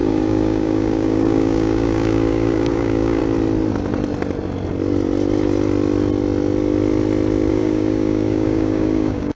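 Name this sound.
dirt bike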